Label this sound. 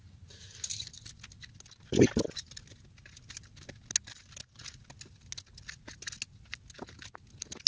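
ball chain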